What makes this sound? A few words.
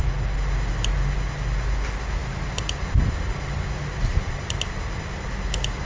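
computer mouse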